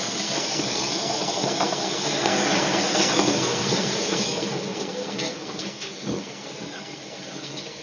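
Steady machinery running in the background, with a few light metallic clicks from rocker-arm and tappet parts being handled on an open diesel cylinder head. The running noise fades somewhat toward the end.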